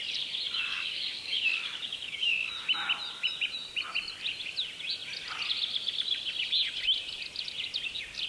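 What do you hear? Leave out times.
A dense chorus of many songbirds singing at once, fast trills and chirps overlapping without a break, with now and then a brief lower call standing out.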